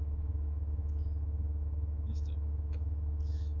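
Steady low engine and road drone heard inside the cabin of a car-built A-traktor on the move, with a steady hum at two pitches over it.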